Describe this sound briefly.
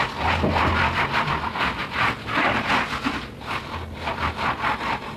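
Stiff-bristled broom scrubbing a wet, soapy tiled floor in quick back-and-forth strokes, its bristles scraping on the tile.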